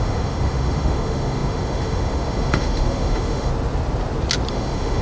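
Steady low wind rumble on the microphone, with a couple of short sharp clicks about two and a half and four seconds in.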